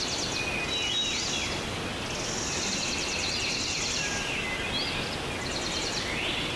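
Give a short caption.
Dawn chorus of songbirds.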